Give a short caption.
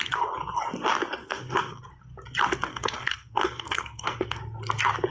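Crunching bites and chewing of frozen passionfruit block ice coated in matcha powder: many sharp, irregular cracks as the ice breaks between the teeth.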